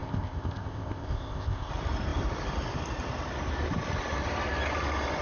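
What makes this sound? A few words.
traffic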